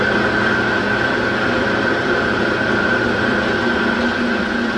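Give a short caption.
Steady machine noise.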